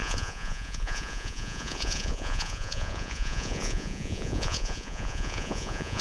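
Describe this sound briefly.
Wind buffeting the microphone of a camera mounted on a mountain bike riding fast down a dirt singletrack, with the tyres rolling over dirt and leaf litter and the bike and camera mount rattling and knocking over bumps.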